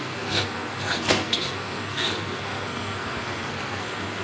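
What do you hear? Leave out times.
A metal spatula scraping and tapping against a wok while stir-frying a dry, crumbly mix of ground dried shrimp and grated coconut. The clicks and scrapes come in scattered strokes.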